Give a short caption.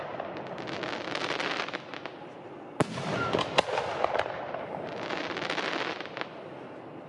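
Fireworks display.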